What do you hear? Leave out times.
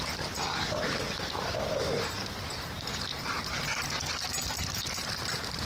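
Two dogs playing chase, heard faintly.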